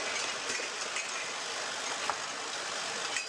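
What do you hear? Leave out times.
Automatic oral-liquid filling and ROPP capping machine running, a steady busy clatter of many small clicks with small bottles clinking against each other and the machine's parts. A thin high whine runs under it.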